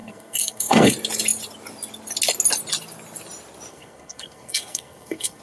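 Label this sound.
car door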